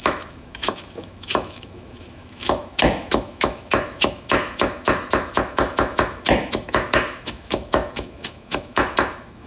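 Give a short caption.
Chef's knife finely dicing mango on a wooden cutting board.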